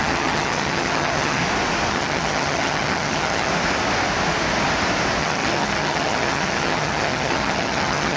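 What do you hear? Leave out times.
FlowRider surf simulator's pumped sheet of water rushing up the ride surface: a loud, steady rush of water that never lets up.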